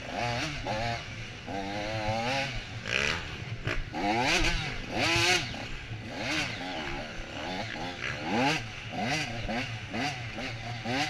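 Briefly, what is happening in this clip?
Dirt bike engine revving up and down over and over, its pitch rising and falling with each burst of throttle and shift as the bike is ridden hard over rough trail.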